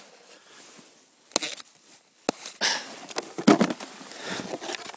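Irregular crunches and scrapes of packed snow under a snowboarder's boots and board, with handling noise of the board and binding, loudest a little before 4 seconds in.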